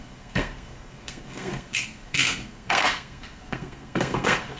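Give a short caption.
A hockey-card box being unpacked by hand: a cardboard outer box and a metal tin clicking, knocking and scraping as they are opened and set down, with rustling of card packaging.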